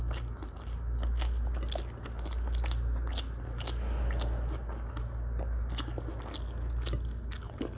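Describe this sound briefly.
Close-miked chewing of mouthfuls of rice and fried egg.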